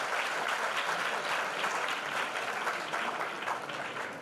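Audience applauding, a dense round of many hands clapping that begins to die away near the end.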